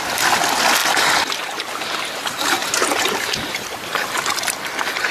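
Footsteps over loose stones and rocks, heard as irregular clicks and scrapes, with small waves lapping against the rocks.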